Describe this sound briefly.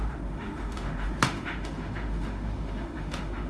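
Two dogs playing tug-of-war with a fabric dog bed on a tile floor, with faint dog whining.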